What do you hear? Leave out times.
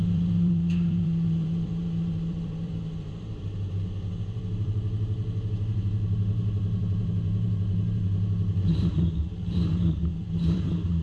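Subaru EJ25 SOHC 2.5-litre flat-four engine running on its first start after conversion, idling steadily.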